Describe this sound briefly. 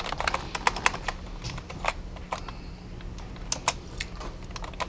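Typing on a computer keyboard: irregular runs of quick key clicks with short pauses between them.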